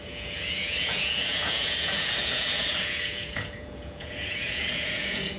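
Parrot Jumping Sumo minidrone's small electric wheel motors whining as it drives: one longer run that rises and then falls in pitch, and after a short pause a shorter second run.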